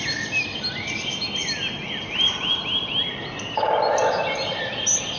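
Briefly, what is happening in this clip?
Many small birds chirping together, with runs of quick repeated falling notes.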